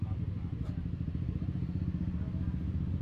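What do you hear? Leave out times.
A steady low rumble under indistinct background voices, with a few sharp clicks of plastic chess pieces being set down and chess-clock buttons being pressed.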